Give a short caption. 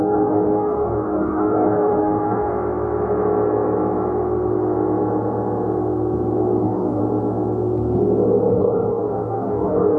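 Large hammered gong played continuously with padded mallets.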